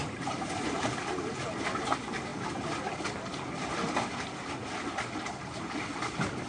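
Steady rushing water noise, with many irregular short crackles and clicks.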